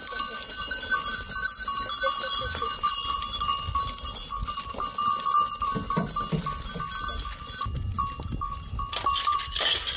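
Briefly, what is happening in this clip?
A herd of goats moving in close, their bells ringing steadily, with a few short bleats.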